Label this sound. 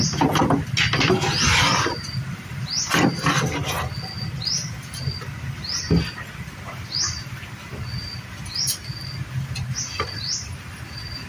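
bird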